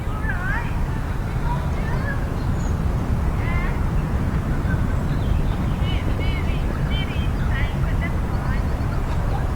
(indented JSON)
{
  "title": "Unnamed Road, Malton, UK - NHS#clapforcarers ...",
  "date": "2020-04-02 19:54:00",
  "description": "NHS#clapforcarers ... people were asked to come out and clap for all the workers ... carers ... all those of the NHS ... at 20:00 ... a number of our small community came out to support ... SASS on tripod to Zoom H5 ...",
  "latitude": "54.12",
  "longitude": "-0.54",
  "altitude": "76",
  "timezone": "Europe/London"
}